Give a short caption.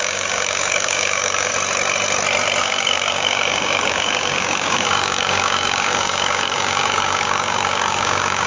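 Allis-Chalmers WD tractor's four-cylinder engine running steadily under load as it pulls a two-furrow plough through the soil, with a few abrupt shifts in tone.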